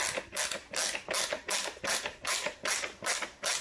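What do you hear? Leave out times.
Hand screwdriver driving a screw into a carpet washer's housing.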